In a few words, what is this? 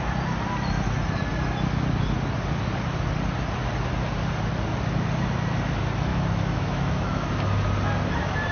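rooster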